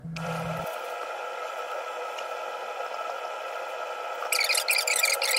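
Quick run of key clicks on a MacBook Air M2 keyboard, lasting a little over a second near the end, over a steady background hum.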